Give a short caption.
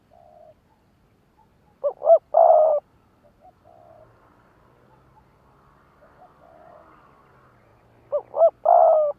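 Spotted dove cooing.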